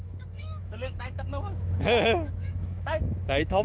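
A motor drones steadily and low under men's shouting voices, the loudest call about two seconds in.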